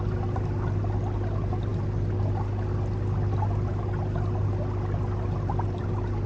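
Aquarium water trickling and bubbling, a fine continuous crackle, over a steady low hum.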